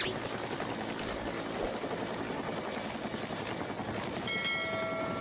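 Helicopter with a two-bladed main rotor hovering, engine and rotor running loud and steady. About four and a half seconds in, a set of steady high tones sounds for about a second and a half over it.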